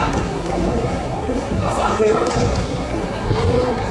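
Echoing sports-hall ambience: distant voices with a few dull thuds, one about two seconds in and another near the end.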